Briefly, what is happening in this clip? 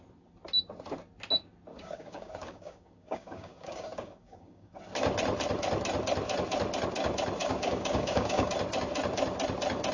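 A few light clicks and taps.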